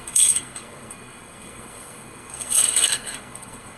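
Stainless-steel puttu tube and its push stick clicking and scraping against a steel plate as the steamed puttu is pressed out. A sharp metal click about half a second in is the loudest sound, followed by a longer scrape around three seconds in and a short click near the end.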